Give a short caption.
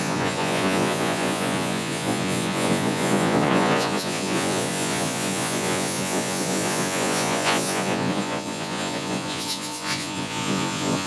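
Lathe running with cutting tools shaving the spinning workpiece. First a drill bit bores into the centre with a dense grinding rush.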